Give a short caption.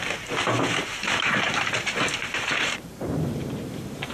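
Rustling and scuffing of movement.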